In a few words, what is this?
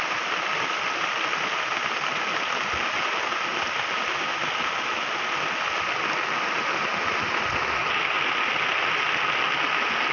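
rain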